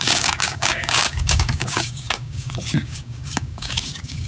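Pokémon trading cards being slid out of a freshly torn foil booster pack and flicked through in the hand: a run of short, irregular clicks and soft rustles, busier in the first second.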